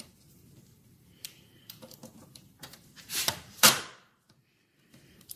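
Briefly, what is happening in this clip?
Hand tools on the crankcases of a Triumph 650 engine, working the case fasteners loose.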